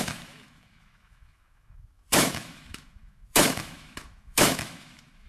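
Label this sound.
rifle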